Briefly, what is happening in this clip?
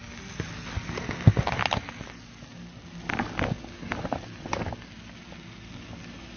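T-bone steaks sizzling faintly on a flat-top griddle over a wood fire.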